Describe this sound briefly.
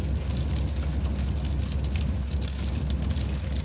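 A vehicle's engine idling steadily with a constant low rumble, heard from inside the cabin.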